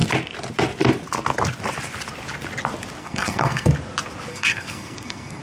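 A kitten at play: a string of sharp knocks, taps and light rustles as it bats and pounces on small toys on a carpeted floor and against a plastic box. The loudest knocks come at the very start and about three seconds in, and the sounds thin out over the last two seconds.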